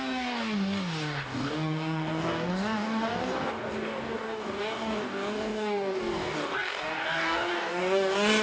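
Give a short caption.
Rally car engines running hard along a stage, revving up and dropping again and again as the cars accelerate, brake and change gear.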